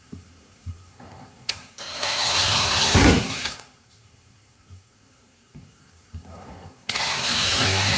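Cordless drill boring starter holes through a Honda Civic coupe's sheet-metal trunk lid: two bursts of drilling about two seconds each, the first starting near one and a half seconds in, the second about six and a half seconds in, each loudest near its end.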